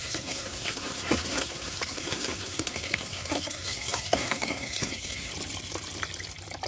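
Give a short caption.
Water from a tap pouring into a plastic bucket as muddy toy vehicles are rinsed and rubbed by hand.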